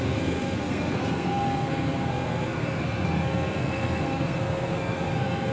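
Emag VSC 630 vertical turning machine powered on and idling: a steady mechanical hum with a few thin, steady whine tones above it.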